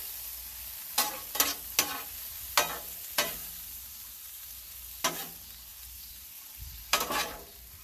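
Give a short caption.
Shrimp, scallops, onions and mushrooms sizzling in oil on a 22-inch Blackstone steel griddle, with a metal spatula scraping and clacking against the griddle top at uneven intervals as the food is stirred and chopped.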